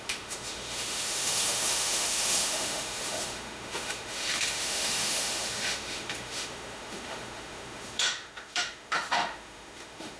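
Sheets of paper rustling and sliding on a tabletop as they are handled. Near the end comes a quick cluster of four or five sharp clinks of a Petri dish and its lid being knocked and set down.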